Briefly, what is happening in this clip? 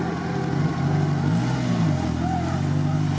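Suzuki Samurai's engine revving up and down again and again as the off-roader grinds slowly forward through deep swamp mud.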